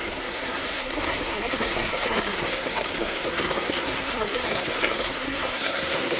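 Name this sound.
water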